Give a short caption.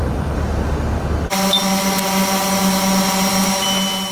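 A low rumbling noise.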